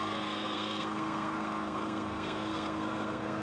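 A steady machine hum with an even hiss over it, unchanging in pitch; a higher hiss comes in for about the first second and again briefly near three seconds in.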